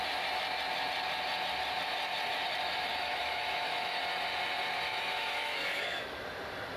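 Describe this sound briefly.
A tool-post grinding wheel grinds the face of a truck clutch pressure plate spinning on a lathe, resurfacing it.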